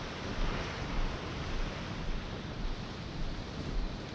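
Ocean surf washing and breaking in a steady rush, with wind buffeting the microphone in low gusts about twice a second.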